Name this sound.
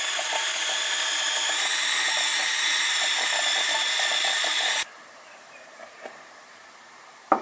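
hand mixer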